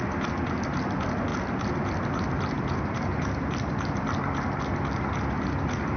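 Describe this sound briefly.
Opossum eating yogurt.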